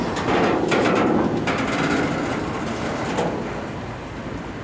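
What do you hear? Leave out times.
Double-stack intermodal freight train's well cars rolling past close by, wheels clattering over the rails. A high-pitched wheel squeal comes and goes.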